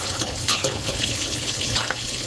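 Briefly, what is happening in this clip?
Shrimp frying in hot oil, a steady sizzle full of small crackles, with a spatula gently pushing taro leaves around a stainless-steel pot.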